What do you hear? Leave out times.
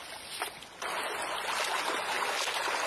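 Shallow river water running and splashing close by, with a few sharper splashes from hands in the water.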